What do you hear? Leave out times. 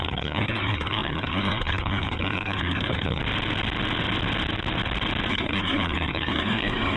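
A small open-wheel race car's engine running hard at racing speed, heard from on board the car, steady and loud without a break.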